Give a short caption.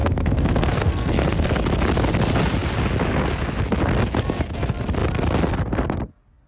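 Wind buffeting a phone's microphone held out of a moving car's window.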